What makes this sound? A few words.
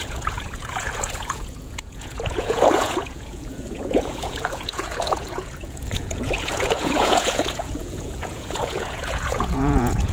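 water splashing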